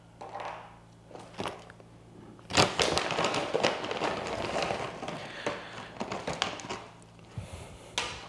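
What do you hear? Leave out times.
Crinkling of a plastic dog-treat bag being handled, with a few sharp knocks and taps.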